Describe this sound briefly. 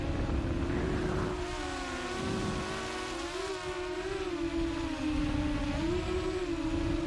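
FPV racing quadcopter's electric motors and propellers whining steadily under throttle.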